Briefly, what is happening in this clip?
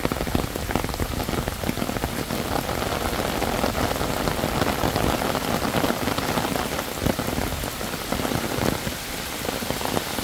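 Heavy rain falling, a dense steady patter of drops on surfaces.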